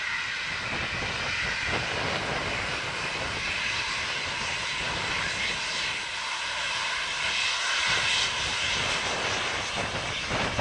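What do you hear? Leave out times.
Turbofan engines of a Boeing 737 taxiing at low power: a steady whistling whine with hiss that swells and eases.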